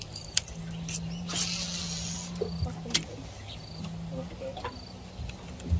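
Bow-mounted electric trolling motor humming in on-off stretches, with a brief hiss about one and a half seconds in and light scattered clicks.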